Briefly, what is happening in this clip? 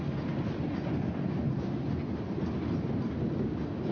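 Freight train's tank cars and covered hoppers rolling past close below, steel wheels on rail making a steady rumble, with scattered clicks as the wheels cross the joints.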